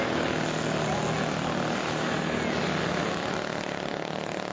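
Small engines of junior dirt-track racing karts running at speed around the oval: a steady, overlapping buzzing drone that eases slightly near the end.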